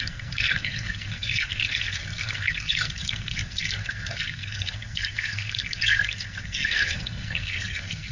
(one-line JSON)
{"title": "Vasaknos, Lithuania, underwater", "date": "2020-11-07 16:45:00", "description": "Hydrophone right at the bridge", "latitude": "55.69", "longitude": "25.79", "altitude": "107", "timezone": "Europe/Vilnius"}